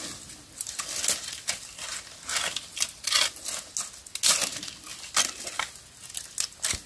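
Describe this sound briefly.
Dry twigs and brushwood snapping and crackling as they are broken and gathered by hand.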